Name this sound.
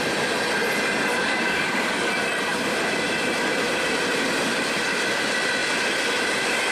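freight train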